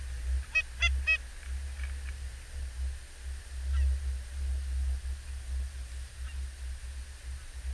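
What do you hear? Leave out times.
Canada goose honks: a few scattered calls.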